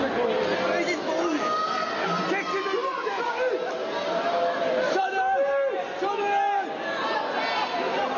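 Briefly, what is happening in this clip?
Boxing crowd shouting and cheering, many voices overlapping.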